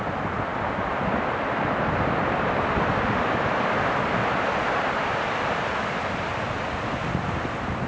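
Surf breaking and washing up a rocky cobble shore, a steady rushing that grows a little louder in the middle, with wind buffeting the microphone.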